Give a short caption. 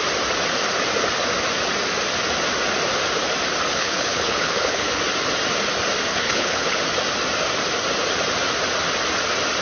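Running water, a steady rush with no change in level.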